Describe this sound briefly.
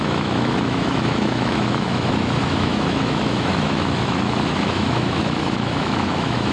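Twin seven-cylinder radial engines of an Avro Anson running steadily at low power on the ground, propellers turning.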